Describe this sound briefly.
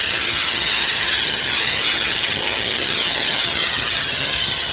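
Pressure washer spraying a concrete wall.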